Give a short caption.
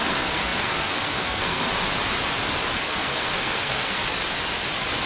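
Supercharged drag-racing engine of about 2900 hp running hard on an engine dyno, so loud that the recording turns to a harsh distorted hiss.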